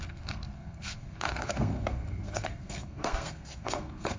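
A series of sharp plastic clicks and taps from a hand handling a clear plastic storage box of amplifier boards and ribbon cables and closing its lid. The loudest clicks come about one and a half and three seconds in.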